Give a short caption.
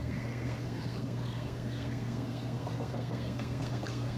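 Steady low electrical or fan hum of room background, with a few faint, sparse clicks.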